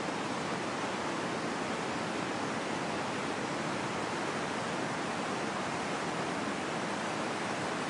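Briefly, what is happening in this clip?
A river rushing steadily, an even unbroken wash of water noise.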